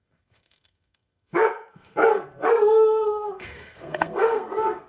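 Puppy letting out a string of short barking yelps and one drawn-out howl of about a second. The calls start about one and a half seconds in, after a quiet start.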